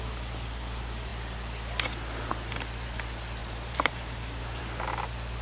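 A few brief, sharp high calls from small birds in the trees, scattered over a steady low rumble.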